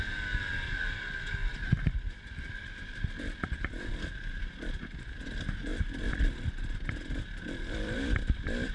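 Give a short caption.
KTM 300's two-stroke enduro engine under way, revving up and down again and again as the throttle is worked.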